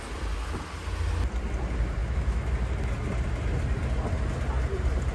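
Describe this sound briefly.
Open-sided safari bus moving along a forest track: a steady low engine rumble with wind noise through the open sides.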